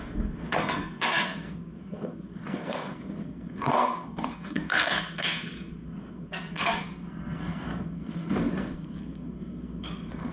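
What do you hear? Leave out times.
Irregular knocks and clinks of kitchen handling: cutlery, and a plastic tub of cream cheese being picked up, opened and put down on a stone countertop.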